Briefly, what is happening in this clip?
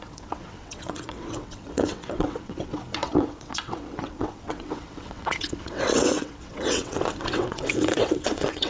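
Close-miked eating of raw shrimp in chili sauce: shells cracked and peeled by hand, with wet sucking and chewing.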